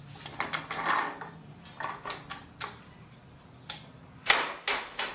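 Metal clanks and knocks from the arms of an Anatol Lightning manual screen printing press being handled and adjusted. There is a series of separate knocks, and the loudest comes a little past the middle.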